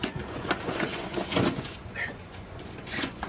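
Paper gift bag rustling and crinkling in a run of irregular crackles, as a cardboard toy box is scraped and pulled out through its torn side.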